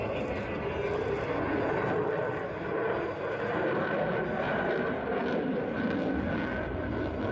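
An airplane flying overhead, its engine noise a continuous roar that swells slightly a few times.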